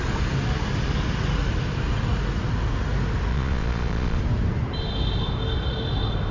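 Steady city street traffic noise: a constant rumble of motorbikes and cars going past. About five seconds in, a high steady tone sounds for about a second and a half.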